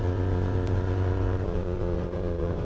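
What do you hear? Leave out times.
Yamaha MT-15's single-cylinder engine heard from on board while riding. Its pitch rises and falls with the throttle.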